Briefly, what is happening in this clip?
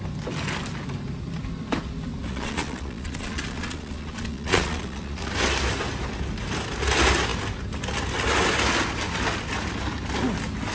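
Metallised foil packaging bag crinkling and rustling in irregular bursts as it is pulled and torn off a crated machine, over a steady low hum.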